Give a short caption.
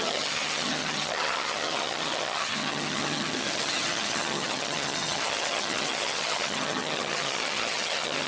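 A pressure-washer lance jets water into a bucket of car shampoo, making a low churning rush.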